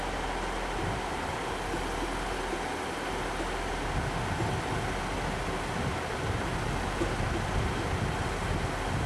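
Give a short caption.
Northern diesel multiple unit idling at the platform: a steady low engine rumble under station background noise.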